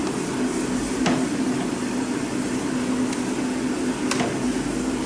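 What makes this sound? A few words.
air filter housing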